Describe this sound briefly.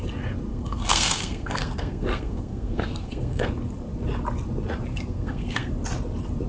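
Close-up eating sounds of a man biting and chewing crunchy hard-shell tacos: scattered soft crunches of the shell.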